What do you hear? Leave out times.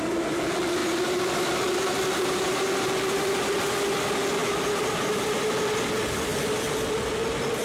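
Moscow Metro retro train 'Sokolniki' (81-717.5A cars) pulling away from the platform. After a low steady hum.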